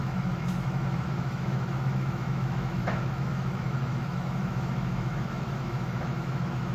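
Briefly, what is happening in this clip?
Steady low background hum with a couple of faint clicks.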